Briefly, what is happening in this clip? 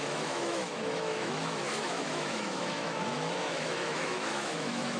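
Several dirt late model race cars' V8 engines revving on and off the throttle around the dirt oval during hot laps. Their overlapping engine notes rise and fall in pitch over and over as the cars go by.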